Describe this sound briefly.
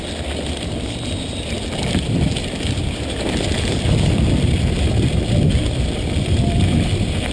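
Mountain bike rolling over a rough dirt trail: rumble of the tyres on the ground with scattered clicks and rattles from the bike, and wind buffeting the microphone.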